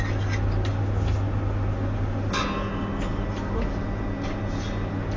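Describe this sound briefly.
Food-truck kitchen work: light clicks and clinks of utensils and cookware over a steady low hum.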